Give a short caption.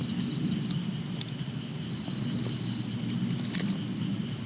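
Stray cat chewing a raw bass.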